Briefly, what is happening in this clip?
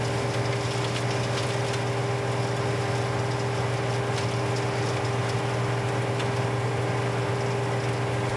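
Skid steer loader's engine running steadily while its hydraulically driven Sweepster hopper broom sweeps gravel off asphalt, with many small clicks and rattles of gravel.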